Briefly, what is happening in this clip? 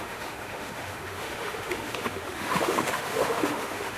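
Calm ocean surf.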